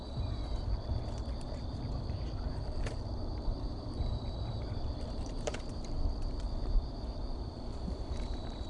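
Insects chirring steadily in one high, even tone, with a few faint clicks about two and a half and five and a half seconds in, over a low rumble.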